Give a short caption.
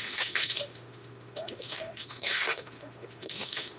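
Foil wrapper of a hockey card pack crinkling in four short bursts as it is torn open and handled.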